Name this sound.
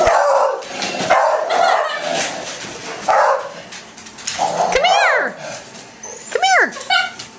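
dog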